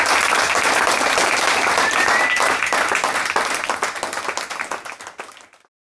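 Concert audience applauding, dense clapping with a brief high whistle about two seconds in. The applause fades away and cuts off shortly before the end.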